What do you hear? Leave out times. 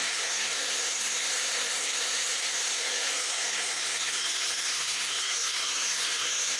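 Small right-angle grinder with a sanding disc running steadily under load, grinding down a weld on an aluminium snowmobile skid rail; its whine wavers slightly as the pressure on the work changes.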